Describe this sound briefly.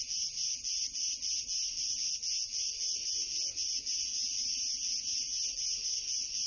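Cicadas singing in a dense chorus.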